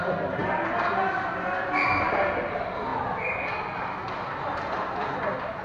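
Indistinct spectator voices talking in an ice hockey arena, with faint knocks from play on the ice. There are two short high tones, about one and a half and three seconds in.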